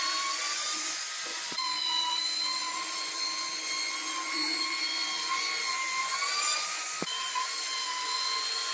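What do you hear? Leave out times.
Electric plunge router running at high speed while its bit cuts a profile along the edges of a wooden door frame. It is a steady high whine that wavers slightly in pitch as the bit cuts.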